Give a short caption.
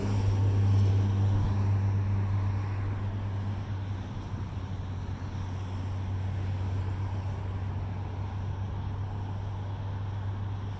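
Road traffic going by on a city boulevard.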